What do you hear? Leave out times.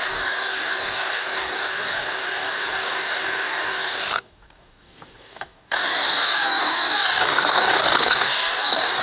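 Cordless drill run in four separate bursts, spinning a boring bit down into pasture soil to pull up soil samples. The first burst holds a steady whine.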